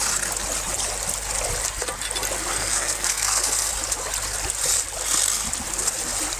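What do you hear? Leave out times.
Icy lake water splashing and trickling among broken ice and slush as people in a hole in the ice clamber onto its edge.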